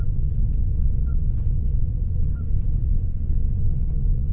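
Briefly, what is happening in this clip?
Tow vehicle's engine idling steadily, heard close to the camera, with a few sharp knocks and thumps along the way.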